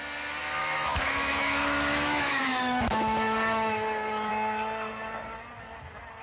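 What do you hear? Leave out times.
Rally car passing at speed.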